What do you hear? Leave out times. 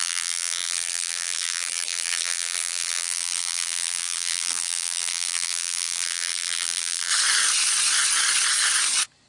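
A jet of water from a hose spraying onto an aluminium ant-nest cast, washing the soil off.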